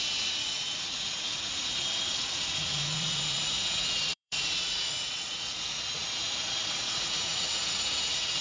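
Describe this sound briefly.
Electric drill motor on a homemade scrap-steel mortising machine running steadily under load as its bit cuts a slot into a clamped block of wood, a loud high whine that dips in pitch now and then as the bit bites.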